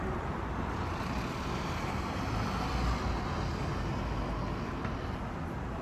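Jet noise from an Airbus A350-941's Rolls-Royce Trent XWB turbofans on approach with gear down: a steady low rumble with hiss and a faint high whine, easing off slightly near the end as the airliner moves away.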